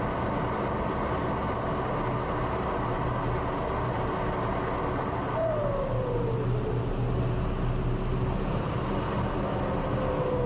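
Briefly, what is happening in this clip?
John Deere 6230 Premium tractor's turbodiesel engine running under way, heard from inside the cab, with its variable-geometry turbo control switched off.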